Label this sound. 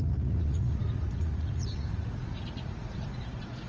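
door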